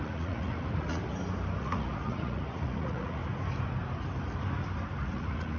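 Steady low rumble of road traffic, with a few faint knocks from a large knife cutting into jackfruit.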